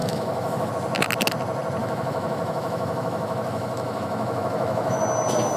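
Whirlpool top-load washing machine running steadily on test after a control-board repair, its motor and drum giving a steady hum with a few brief clicks about half a second in. Near the end the hum starts to drop in pitch as the machine slows, and a thin high tone sounds for about a second.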